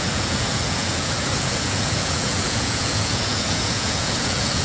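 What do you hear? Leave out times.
Outdoor ambience: a steady, even rushing noise with thin, high-pitched steady whines that come and go, the whole bed changing abruptly several times.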